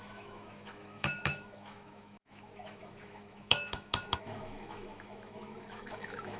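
A measuring cup knocked against the rim of a glass mixing bowl to empty out dry ingredients: short ringing clinks, two about a second in and three more around three and a half seconds in.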